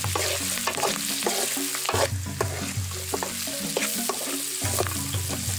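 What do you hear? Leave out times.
Chopped spring onions and dried red chillies frying in hot oil in a metal pan, sizzling steadily, while a steel spoon stirs them and clicks and scrapes against the pan many times.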